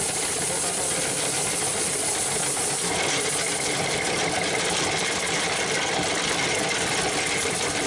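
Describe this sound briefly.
Motor-driven cast-iron ice gola shaver running steadily, its blade scraping a spinning block of ice into fine shavings. The high scraping hiss grows and eases at intervals.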